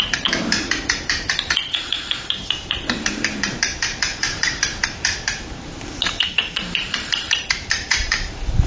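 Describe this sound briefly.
Cockatiel whistling.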